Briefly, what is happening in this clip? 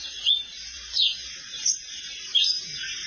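Yellow-billed cardinals calling.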